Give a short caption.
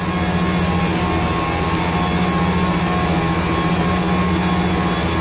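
Jar-test paddle mixers running with a steady motor hum.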